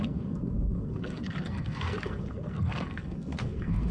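Sea water lapping and sloshing against the hull of a small outrigger boat, a steady low wash with scattered light knocks and clicks.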